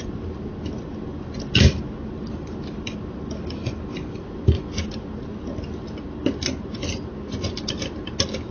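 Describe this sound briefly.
Scattered small clicks and ticks of needle-nose pliers on the plastic and metal parts around a laser printer's fuser roller bushing as they are worked into place.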